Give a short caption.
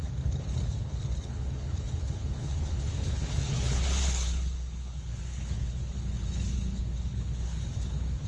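Engine and road noise inside the cab of a 1994 Suzuki Carry 1000 driving on a wet road.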